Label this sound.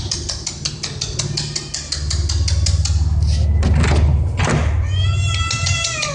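cat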